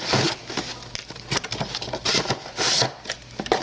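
Cardboard box and plastic toy pieces rustling and clicking as a hand rummages inside the box, pulling the contents out.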